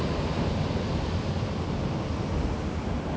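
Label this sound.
rushing water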